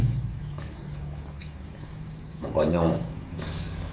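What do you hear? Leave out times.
A cricket chirping.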